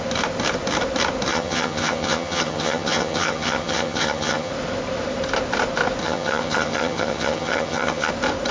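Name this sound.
mouse scroll wheel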